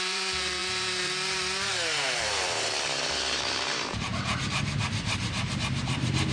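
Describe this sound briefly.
Chainsaw running at high revs with a steady pitch.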